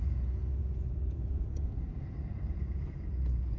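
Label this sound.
car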